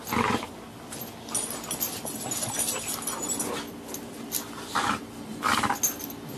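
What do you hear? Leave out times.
Two American Staffordshire terrier–type dogs play-fighting, giving a few brief growls and snarls with quieter stretches between. It is rough morning play, not a real fight.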